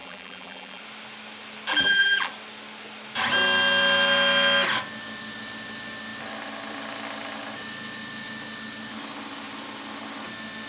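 Stepper motors of a DIY 3D printer whining as its axes move: a brief whine that glides in pitch about one and a half seconds in, a louder steady whine for about a second and a half, then quieter tones that change pitch every second or two as the print head moves.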